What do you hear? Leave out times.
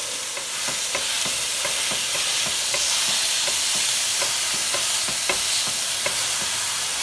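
A coiled beef Italian sausage sizzling steadily on a hot stone-coated griddle.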